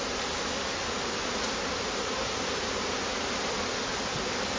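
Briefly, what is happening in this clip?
Honeybees buzzing steadily around an opened hive whose honey boxes are being taken off.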